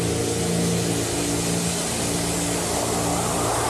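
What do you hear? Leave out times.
Grand piano's final chord ringing out and slowly dying away, held by the sustain pedal.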